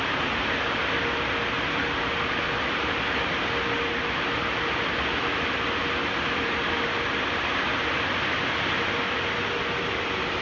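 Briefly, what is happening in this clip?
Bank of tunnel car-wash blower dryers running at full power: a loud, steady rush of air with a constant whine from the fans.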